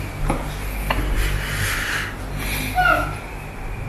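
Steady low room hum with two light clicks and a short rubbing rustle, like a phone being handled while it films.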